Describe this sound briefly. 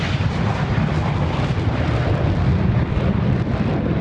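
Blue Angels F/A-18 Hornet jets flying low over the airfield, their jet engines making a loud, continuous rumbling roar.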